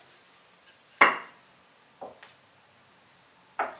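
A wooden rolling pin knocking on a wooden tabletop as it is picked up and laid down on a towel: one sharp knock about a second in, then a few fainter knocks.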